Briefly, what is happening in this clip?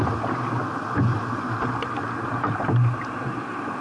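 Sea water splashing and rushing around a kayak in the waves, with many small splashes.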